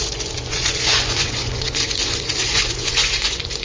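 Clear plastic packaging bags crinkling and rustling as they are handled, in quick irregular crackles.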